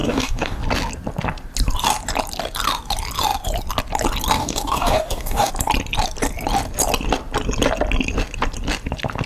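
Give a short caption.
Close-miked chewing of grilled daechang (beef large intestine), crunchy and wet.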